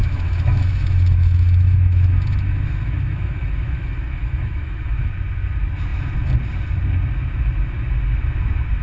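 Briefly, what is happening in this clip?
Off-road vehicle driving slowly along a rutted dirt track, giving a steady low rumble of engine and tyres on rough ground, with a few faint knocks.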